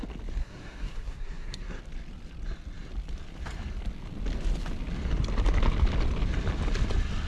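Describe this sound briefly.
Mountain bike riding rocky singletrack, with wind rumbling on the microphone and the bike and tyres rattling and knocking over stones.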